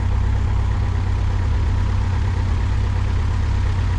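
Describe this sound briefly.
Cessna 172's piston engine and propeller running steadily at low taxi power, a strong low drone heard from outside the cabin under the wing.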